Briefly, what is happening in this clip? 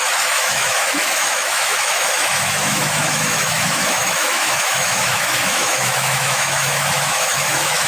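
Steady rush of flowing river water.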